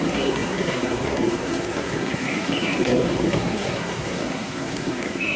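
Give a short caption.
Rolling thunder of a winter thunderstorm, slowly dying away over the steady hiss of falling freezing rain and snow.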